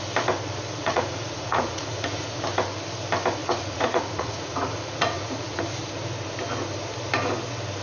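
Wooden spatula stirring and tossing diced beans, carrot and capsicum in a non-stick kadai, with irregular scrapes and taps a few times a second over a steady sizzle as the vegetables sauté in oil.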